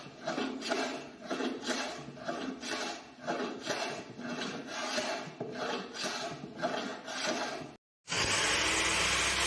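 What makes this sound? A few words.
hand plane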